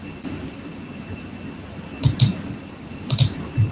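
A few small sharp clicks: a single one early, then two close pairs about two and a quarter and three and a third seconds in, and one more near the end. Between them is quiet room tone with a faint steady high whine.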